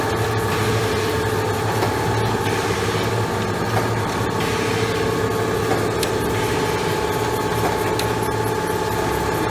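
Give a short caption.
Special Adhesive Process Machine MkIII F1, a sticky-note adhesive machine, running steadily in continuous production. It gives a constant mechanical hum with several steady tones and occasional short clicks.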